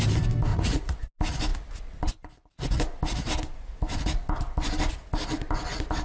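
A marker scratching out handwriting in quick, irregular strokes, with two short pauses in the first three seconds.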